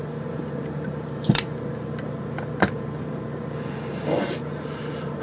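Two sharp clicks about a second apart over a faint steady hum, then a man breathing out noisily through the nose twice near the end.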